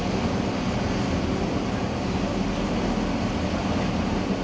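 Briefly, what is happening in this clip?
A DHC-6 Twin Otter's two PT6A turboprop engines and propellers running steadily, heard from inside the cabin as a constant low drone with no rise in power.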